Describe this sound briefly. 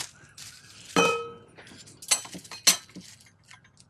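Steel engineer's square and feeler gauge clinking and tapping against a plane iron while it is checked for flatness.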